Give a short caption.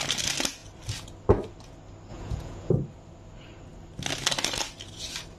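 A tarot deck being shuffled by hand.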